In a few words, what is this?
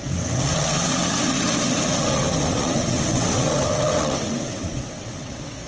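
pickup engine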